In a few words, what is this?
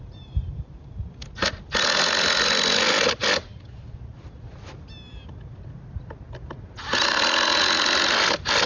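cordless drill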